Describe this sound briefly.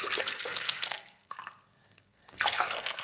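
Water splashing and sloshing in a bathroom sink basin as a toy is swished around in it. It comes in two spells.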